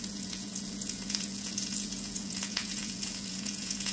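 A bagel and tomato chunks frying in a non-stick pan, a steady sizzling crackle that cuts off suddenly near the end, over a steady low hum.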